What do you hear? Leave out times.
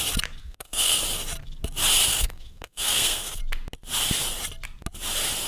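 Pink play sand being sliced with a hand-held metal cutter.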